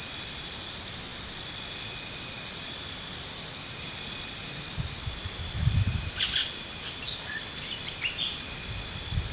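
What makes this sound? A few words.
insects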